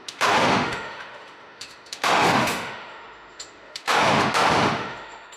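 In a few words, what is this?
pistol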